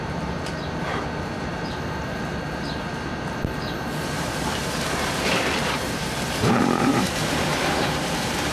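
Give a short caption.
A bunch of five sparklers lit together, catching and fizzing.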